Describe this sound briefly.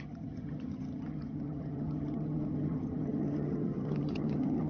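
Offshore powerboats passing at full throttle.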